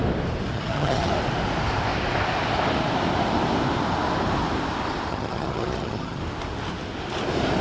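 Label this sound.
sea waves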